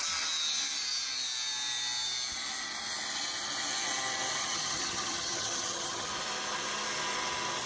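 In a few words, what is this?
angle grinder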